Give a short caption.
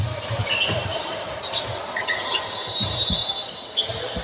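Basketball game play on a hardwood gym court: sneakers squeaking in short, high chirps and the ball thudding on the floor.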